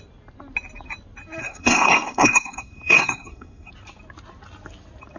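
Small stainless-steel cup clinking several times as it is handled and set down, each clink with a brief metallic ring; the loudest clink comes about three seconds in.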